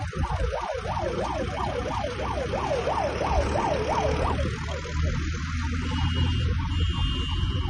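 A vehicle siren or hooter yelping with a fast rising-and-falling wail that quickens and then cuts off about four and a half seconds in. Under it runs the low rumble of engines and traffic, and later a short high tone sounds twice.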